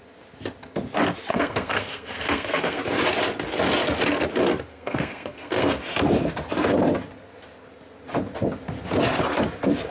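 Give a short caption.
A large cardboard box being folded shut and wrapped in paper by hand: irregular crackling, crinkling and scraping of cardboard and paper.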